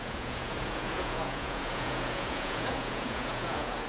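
Steady rushing noise on the open deck of a moving car ferry, the sea and wind going past, over a low steady hum from the ship's engines.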